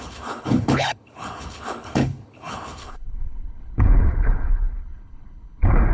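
Hands slapping down hard on a mat-covered tabletop at a plastic tub over a raw egg: two heavy thuds, one about halfway through and one near the end.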